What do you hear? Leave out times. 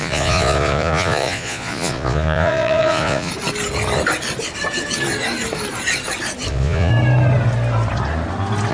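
A steel knife blade being sharpened by hand on a natural whetstone: repeated scraping strokes of steel on stone.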